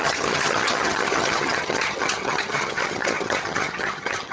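Wedding guests applauding, the clapping thinning and dying away toward the end.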